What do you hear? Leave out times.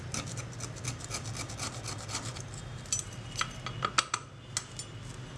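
Flat-blade screwdriver scraping rust off a steel scissor blade around the pivot hole: a steady run of short scraping strokes.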